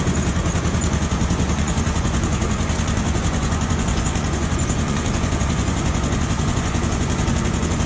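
Ursus C-330M tractor's two-cylinder diesel engine running steadily with a fast, even pulse.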